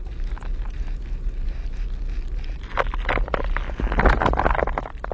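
Metal spoon stirring and clinking in a glass of water, picked up by a piezo hydrophone submerged in the glass: a run of sharp clicks, scrapes and crackles, densest in the second half, over a steady low hum.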